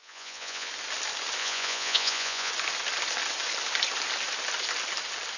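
Steady rain falling, a dense patter of drops that fades in over the first half second.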